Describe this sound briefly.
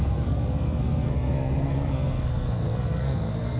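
Quad bike (ATV) engine running under throttle while riding.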